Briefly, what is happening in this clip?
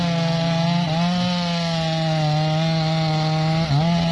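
Two-stroke Stihl chainsaw at full throttle, cutting through a felled mahogany log. The engine pitch keeps wavering and dipping as the chain loads up in the wood.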